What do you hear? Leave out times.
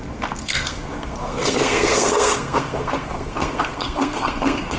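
Close-up eating sounds: a person biting and chewing a soft, mushy rice ball and spicy stir-fried gopchang, with a constant patter of small wet, sticky mouth clicks.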